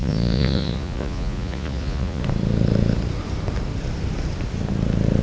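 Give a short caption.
Domestic cat purring steadily.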